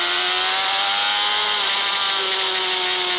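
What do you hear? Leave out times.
Honda CBR600RR's inline-four engine revving hard on track, with heavy wind rush over the bike. The pitch climbs under acceleration.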